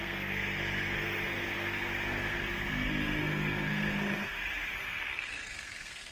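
Corded jigsaw cutting a curve through plywood, its motor running steadily. The motor note drops about three seconds in, then cuts off about four and a half seconds in and whines down over the next second. A sharp knock comes at the very end.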